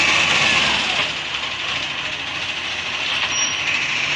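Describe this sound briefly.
Side-loading garbage truck: its hydraulic arm hisses as it sets down a wheelie bin.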